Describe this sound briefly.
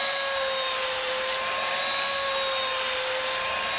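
Vo.Temm 4-in-1 vacuum cleaner running steadily, its nozzle on the extension tube drawn over a fabric car seat: a rushing hiss with a steady high whine that wavers slightly in pitch.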